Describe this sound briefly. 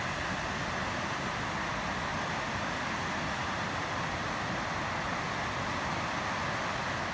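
Steady rushing of water spilling over a river's rock cascade and weir.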